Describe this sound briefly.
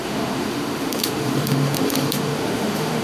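Eastern chipmunk gnawing open a peanut shell.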